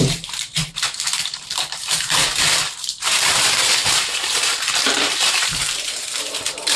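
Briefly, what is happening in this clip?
Clear plastic packaging crinkling and rustling as it is handled and pulled off a penny skateboard.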